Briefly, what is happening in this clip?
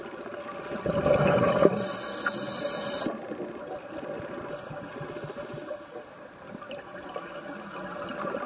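Scuba diver breathing through a regulator underwater.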